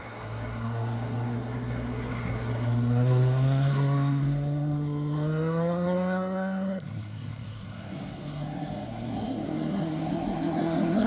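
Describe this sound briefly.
Motorcycles passing one after another through a hairpin bend. Each engine revs up in pitch as the bike accelerates out of the corner.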